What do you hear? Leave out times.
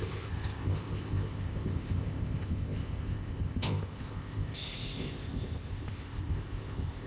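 Norfolk Southern freight train rolling slowly through a tight curve: a steady rumble of the cars.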